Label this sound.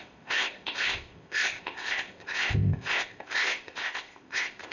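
clay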